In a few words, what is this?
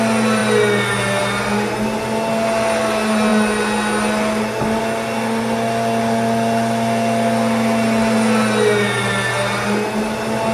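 electric motor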